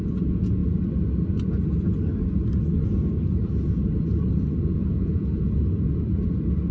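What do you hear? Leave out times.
Steady low rumble inside the cabin of a Boeing 737-800 taxiing at low speed on its CFM56 engines, heard from a window seat over the wing.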